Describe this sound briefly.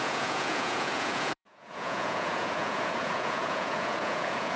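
Water pouring over a reservoir's concrete spillway as the tank overflows: a loud, steady rush of cascading water.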